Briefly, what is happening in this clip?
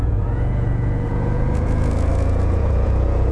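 Motorcycle engine running steadily while riding, under heavy wind rumble on the bike-mounted camera's microphone.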